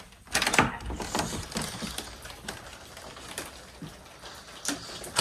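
Metal lever handle and latch of a wooden door clicking as the door is worked, with a sharp clack about half a second in, followed by scattered lighter knocks.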